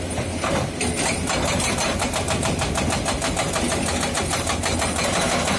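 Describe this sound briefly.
Komatsu JTHB210 hydraulic breaker on a Komatsu PC210 excavator hammering rock, a fast, even rattle of chisel blows over the running engine.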